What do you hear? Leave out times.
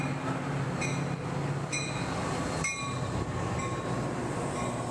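Metra commuter train passing close alongside a platform.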